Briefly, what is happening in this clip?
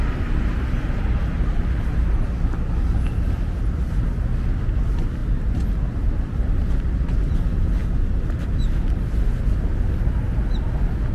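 Steady low rumble of outdoor city ambience, mostly distant road traffic.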